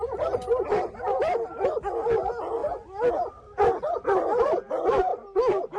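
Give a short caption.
A pack of bear hounds baying and yelping together, many overlapping calls with hardly a break.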